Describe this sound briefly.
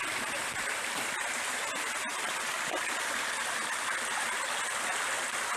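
Woodland brook flowing steadily: an even rushing of water, with a couple of faint clicks.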